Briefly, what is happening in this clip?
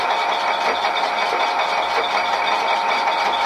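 Vintage South Bend 14-1/2" lathe running under power, a steady mechanical whine with rattling from its drive and gearing.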